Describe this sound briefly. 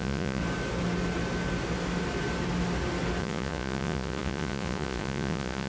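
Steady hum of a stationary Taiwan Railway EMU900 electric multiple unit at the platform, its onboard equipment and air conditioning running, with a faint constant high whine over a low pulsing drone.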